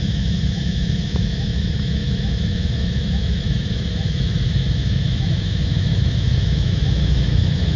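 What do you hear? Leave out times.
Outdoor background noise: a steady low rumble under a thin, steady high-pitched hum.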